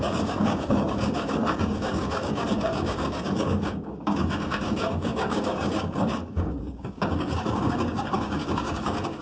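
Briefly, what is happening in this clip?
Metal file rasping over lead body solder on a steel car body panel, shaving the lead down smooth. Long runs of rapid strokes stop briefly several times.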